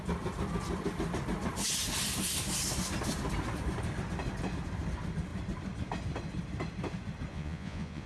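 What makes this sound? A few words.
steam train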